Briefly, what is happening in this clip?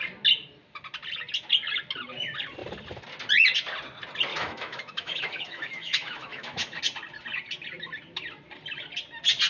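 Caged budgerigars and lovebirds chirping and chattering on and off.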